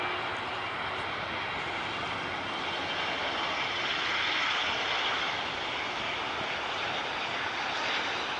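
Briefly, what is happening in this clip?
Jet engines of a Boeing 757-200F freighter rolling out along the runway after landing.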